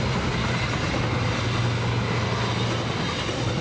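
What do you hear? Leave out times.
Passenger train hauled by a diesel-electric locomotive passing at speed. The locomotive's low engine drone builds as it nears.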